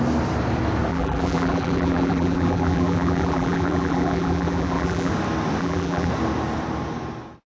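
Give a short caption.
Steady road traffic noise from a bridge overhead.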